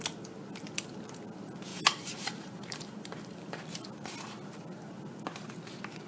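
A metal spoon scraping and tapping against a ceramic bowl as raw chicken pieces are pushed into a pan of curry sauce, with soft wet plops of meat landing; scattered sharp clicks, the loudest about one and a half seconds in.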